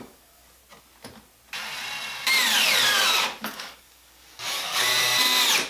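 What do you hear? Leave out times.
Power drill driving screws to fix a metal drawer slide to a cabinet side.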